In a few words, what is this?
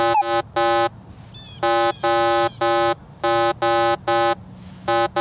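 metal detector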